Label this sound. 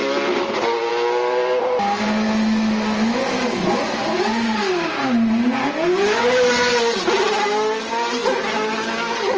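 race car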